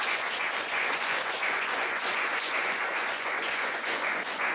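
Audience applauding, a dense steady clapping that starts abruptly and runs on, marking the end of a told folk tale.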